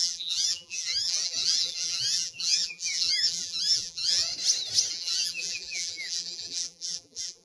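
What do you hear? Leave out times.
Bird-call recording of noisy sogon calls played from an MP3 player as a trapping lure: a dense, rapid chatter of short high chirps that keeps on without a break.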